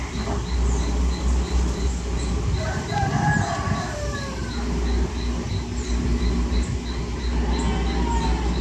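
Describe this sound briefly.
A bird calling.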